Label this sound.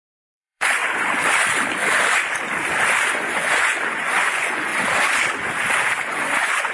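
wading footsteps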